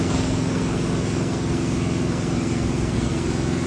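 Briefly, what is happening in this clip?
A steady mechanical drone, an even low hum that stays unchanged throughout, from a machine running nearby.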